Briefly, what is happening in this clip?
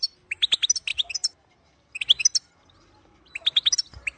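European goldfinch singing.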